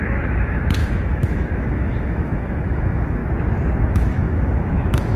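Volleyball being hit back and forth in a beach volleyball rally: four sharp smacks, two close together about half a second in and two more near the end, over a steady low rumble.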